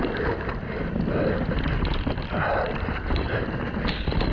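Mountain bike rattling and clattering over rough trail ground, tyres running on dirt under a stream of short knocks, with a few heavier knocks about four seconds in.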